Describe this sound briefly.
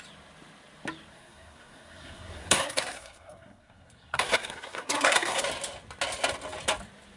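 A car tyre rolling over and crushing small plastic objects such as toys and a plastic bottle: bursts of cracking, crunching and clinking as they break, repeated several times with quieter gaps between.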